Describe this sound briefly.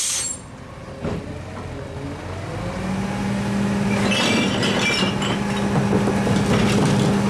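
Natural-gas Autocar ACX garbage truck engine pulling the truck along, its note rising and falling.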